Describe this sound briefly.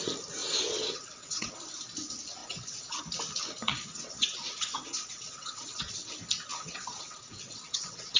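Close-miked eating sounds: wet chewing and mouth clicks while rice is eaten by hand, with fingers squishing and mixing rice on a steel plate. A faint steady high whine sits behind them.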